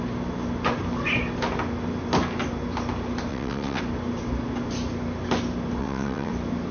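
Scattered light knocks and scrabbling as two cats wrestle on wall-mounted wooden cat shelves and fabric hammocks, their paws and claws bumping the boards. Several irregular knocks, the sharpest about two and a half seconds in and again about five and a half seconds in, sound over a steady low hum.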